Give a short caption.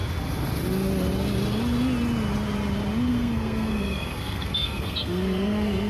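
Busy road traffic with motor-rickshaws and scooters passing, a steady wash of engine and tyre noise.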